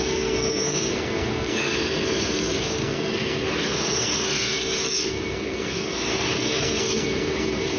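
Plastic stretch film pulled off a hand-held roll as a pallet of boxes is wrapped, in about five high, hissing, screechy pulls of a second or so each. A steady low machine hum runs underneath.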